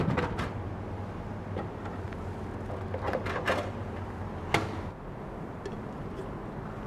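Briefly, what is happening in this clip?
Steady room hum with a handful of sharp clicks and knocks as a drink can is taken from a vending machine and opened.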